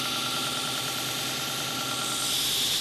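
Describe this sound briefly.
Belt side of a belt/disc sander running, with the curved edge of a plywood piece pressed against the moving sanding belt.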